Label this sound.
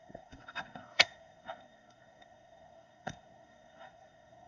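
kitten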